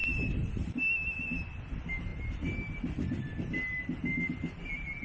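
A fife playing a march tune in high, held notes over a side drum beating the marching rhythm.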